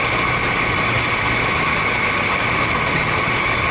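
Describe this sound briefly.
Steady rush of whitewater from a river wave churning over a rock ledge.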